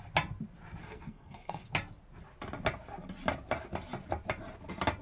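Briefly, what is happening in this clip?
Metal tools working on a kerosene pressure stove: a spanner loosening the burner off its feed pipe while locking pliers hold the pipe. It gives a string of light metallic clicks and taps.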